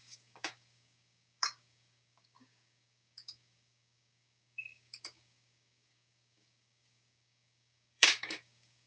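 A few scattered light clicks and taps from small objects being handled, with the loudest cluster near the end. A short faint beep comes about four and a half seconds in, over a faint steady low hum.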